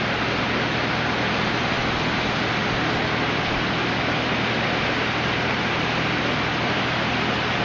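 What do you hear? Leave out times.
Aquarium filtration running: a steady rush of falling and bubbling water with a constant low pump hum underneath.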